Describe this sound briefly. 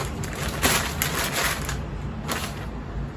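Plastic mailer bag rustling and crinkling in several short bursts as it is handled and set down, over a low steady hum.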